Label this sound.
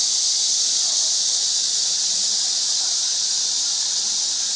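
insects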